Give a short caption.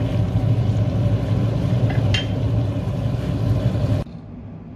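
Pork binagoongan sizzling in a nonstick frying pan as a wooden spatula stirs it, with a few sharp clicks.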